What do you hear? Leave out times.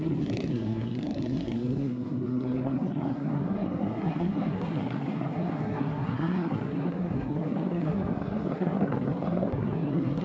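Continuous din of off-road trucks and other vehicles' engines as they drive past, the engine pitch wavering up and down throughout.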